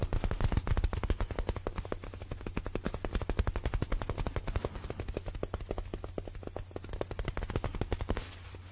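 Very fast fingertip tapping close to a microphone: a dense, rapid run of sharp taps. The taps thin out in the second half, pause briefly about eight and a half seconds in, then start again just before the end.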